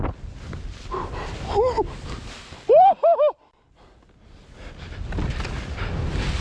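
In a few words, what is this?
wind noise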